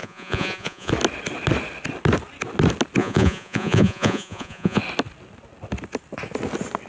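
Irregular clicks and taps, several a second, loudest about halfway through, with a faint high whine in places.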